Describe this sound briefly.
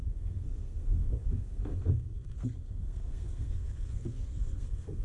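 Small wind-driven waves slapping and knocking against the hull of a Phoenix bass boat, with wind rumbling on the microphone.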